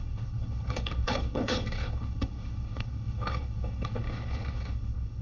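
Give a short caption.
Handling and rustling of a thin printed sheet peeled off a picture board.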